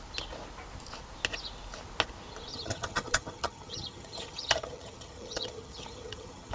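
Scattered sharp clicks and ticks of a plastic spudger tool prising a rain sensor away from the inside of a windscreen, working against its 3M adhesive pad. Birds chirp faintly in the background.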